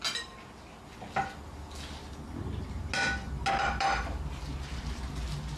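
A ceramic plate knocking and clinking against a wooden cutting board as it presses flatbread dough and is lifted off: about five sharp clinks, each ringing briefly, the loudest three between about three and four seconds in.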